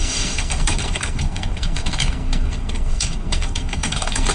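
Typing on a computer keyboard: an irregular run of key clicks, with a short rustle at the start and one louder tap about two seconds in.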